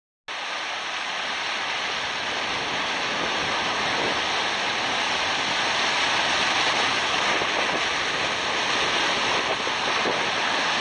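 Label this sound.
ocean waves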